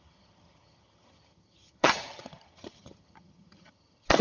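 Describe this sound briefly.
Splitting axe striking wood rounds on a chopping block.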